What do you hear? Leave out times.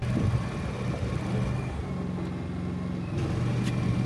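A small engine running steadily with a low hum.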